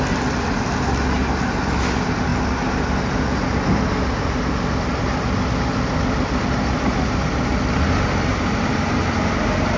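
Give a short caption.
Diesel engine of a self-loading concrete mixer truck running steadily while its drum discharges into a trailer concrete pump's hopper.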